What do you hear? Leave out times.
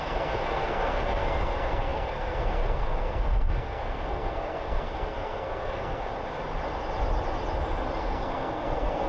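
Airbus H145 D3 helicopter winding down on the ground: the twin turbine whine falls slowly in pitch as the engines spool down and the five-blade main rotor turns over slower, with gusts of rotor wash rumbling on the microphone.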